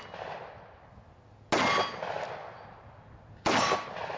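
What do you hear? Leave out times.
Shots from a Smith & Wesson 686-6 seven-shot .357 Magnum revolver with a 4-inch barrel, each sharp crack trailing off in a long echo.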